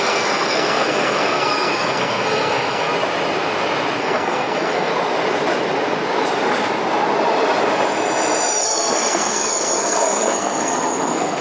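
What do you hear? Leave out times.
Container wagons of an intermodal freight train rolling past close by at speed: a steady rumble and rattle of wheels on rail. High-pitched wheel squeals ring out over it.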